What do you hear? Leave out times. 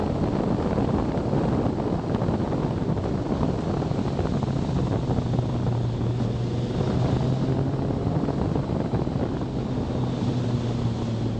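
Wind buffeting the camera microphone at riding speed over the steady running of a BMW K1300S motorcycle's inline-four engine.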